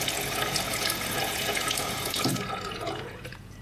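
Bathroom sink tap running, faint, then shut off about two and a half seconds in, the sound trailing away over the next second.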